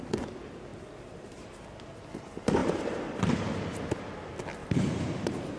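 Aikido partners taking breakfalls on tatami mats as they are thrown: about five sharp slaps of bodies and hands hitting the mat, the loudest about two and a half seconds in, with a short echo in a large hall.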